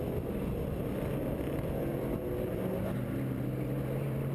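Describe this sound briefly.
Race car engine heard onboard under hard acceleration, its revs climbing and dropping back several times through upshifts, over a constant rush of wind and road noise.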